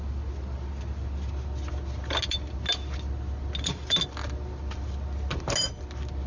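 Metal hand tools and parts clinking against the steel front suspension: a handful of sharp metallic clinks with a short ring, the loudest near the end, over a steady low hum.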